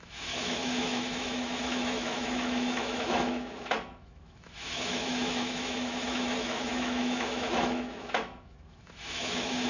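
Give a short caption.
Christmas tree netting machine running as a tree is drawn through its funnel and wrapped in cotton net.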